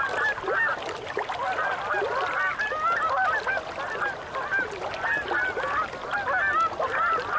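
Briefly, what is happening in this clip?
A flock of geese calling continuously: a dense chorus of many overlapping short honks.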